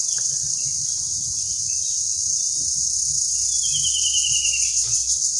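Steady high-pitched insect chorus, a dense pulsing trill of crickets, with a short falling bird call about three and a half seconds in.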